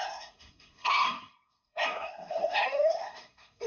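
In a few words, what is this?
dog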